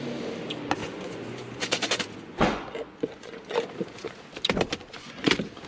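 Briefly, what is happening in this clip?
Scattered clicks and knocks of things being handled and moved about in a parked car, such as plastic drink cups and bags.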